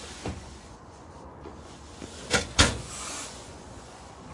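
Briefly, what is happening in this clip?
The metal doors of a caravan's built-in grill and oven are opened and shut, giving a few sharp clunks and clicks.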